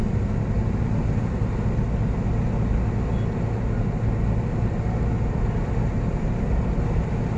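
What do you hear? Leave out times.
Steady in-cabin drone of a Tata Sumo Gold cruising on a paved road: its diesel engine running at a constant pace, mixed with tyre and road noise.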